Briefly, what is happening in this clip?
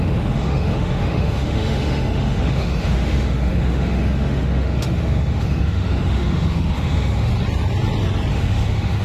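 Steady low rumble of a motor vehicle engine running, holding an even pitch without revving.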